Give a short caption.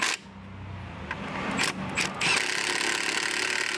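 Power drill with a socket driving in the mower's mounting bolts.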